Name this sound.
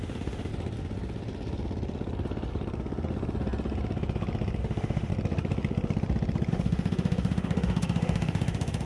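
boat engine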